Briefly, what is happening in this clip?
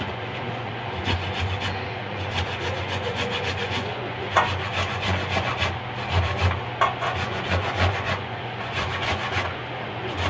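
Peeled cassava root grated by hand on a round stainless-steel grater: quick, repeated rasping scrapes, with a few louder strokes.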